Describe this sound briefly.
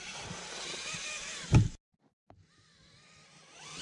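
Axial Capra RC rock crawler's electric motor and geared drivetrain whining as it climbs, with irregular knocks of tyres and chassis against rock.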